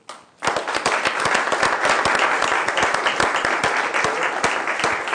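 A roomful of people applauding. It starts about half a second in, goes on as a steady mass of many hand claps, and thins a little near the end.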